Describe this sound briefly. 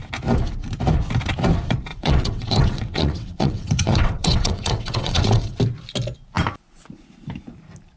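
Close-up handling noise of hands working an orange plastic fitting on a copper condensate drain pipe at an air handler's drain pan: dense, irregular knocks, scrapes and clatter over a low rumble.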